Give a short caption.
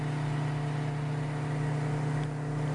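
Outboard motor of an inflatable Zodiac boat running steadily.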